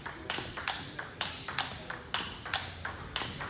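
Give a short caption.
Table tennis rally.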